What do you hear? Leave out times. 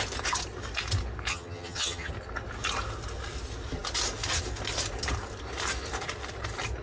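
Paper burger wrapper crinkling and rustling in irregular bursts as fingers pick dropped bits of food out of it, with some chewing in between.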